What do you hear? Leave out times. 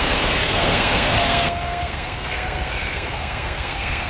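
Gauge 0 model train, a Metropolitan LMS Jubilee locomotive about 30 years old hauling 2-rail MTH coaches, running on track: the motor's steady hum and the rumble of wheels on rail.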